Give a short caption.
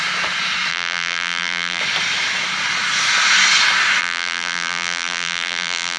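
Jet engines of a Boeing 777 running at low taxi power: a steady whine over a rushing noise.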